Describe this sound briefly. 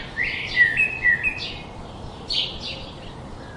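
Birds chirping and singing.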